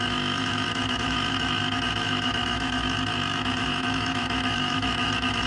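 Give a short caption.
Creality Ender 5 Pro's Z-axis drive grinding steadily, a constant whine that does not change in pitch. The Z axis is stuck with the bed at the top near the extruder, and the motor keeps driving against it.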